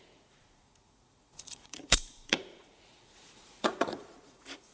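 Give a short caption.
Hand wire strippers clicking and snipping as insulation is pulled off the ends of 10-gauge wires: a series of sharp clicks.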